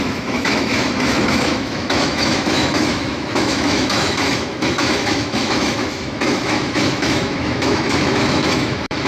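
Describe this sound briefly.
Train wheels clattering over the rails of a river bridge, heard from aboard the moving train.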